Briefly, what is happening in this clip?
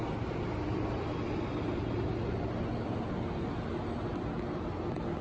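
Steady hum and hiss from a 1000 W automatic laser welding machine running, with a few low humming tones held even throughout and no distinct clicks or bangs.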